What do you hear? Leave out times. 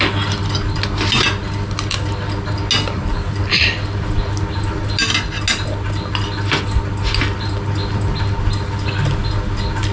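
Metal spoons and forks clinking and scraping against ceramic plates of rice as two children eat, in scattered short clicks, over a steady low hum.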